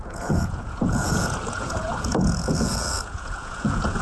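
Waves slapping and splashing against the hull of a small sailing dinghy, several sharp strikes with hissing spray, the loudest about two and a half seconds in, over a steady rumble of wind on the microphone.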